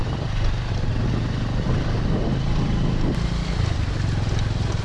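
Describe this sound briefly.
Motorcycle engine running steadily at low revs while the bike rides over a muddy, slushy track.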